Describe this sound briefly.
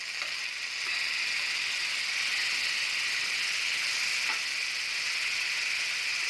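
Chopped tomatoes frying in hot oil with sautéed onions in a kadai.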